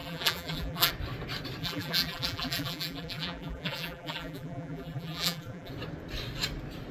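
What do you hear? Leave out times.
Butcher paper being handled and trimmed with scissors: scattered rustling, scraping and crinkling.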